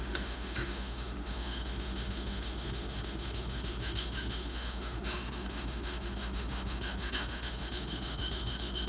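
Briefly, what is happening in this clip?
Steady back-and-forth scraping of a 154CM steel knife blade being ground on a whetstone, with a few short pauses.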